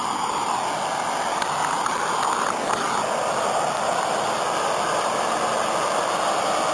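Flash-flood water rushing over grass and pouring down a small waterfall: a steady, even rush, with a few faint clicks about two seconds in.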